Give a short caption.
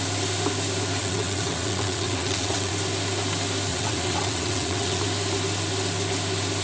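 Chopped onion and green pepper sizzling in olive oil in a frying pan, being softened for a sofrito and stirred now and then with a slotted spatula, over the steady hum and rush of a Teka kitchen range hood fan.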